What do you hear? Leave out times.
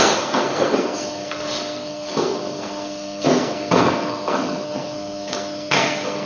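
Repeated knocks and clatter from a metal electrical control panel enclosure being handled: its hinged lid unfastened and swung open and the wiring and contactors inside handled. A faint steady hum runs underneath through much of it.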